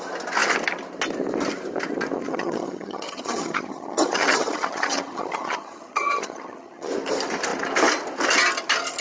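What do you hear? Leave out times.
Scrap metal clanking and crashing again and again as pieces are thrown off a trailer onto a scrap pile, over a steady low hum.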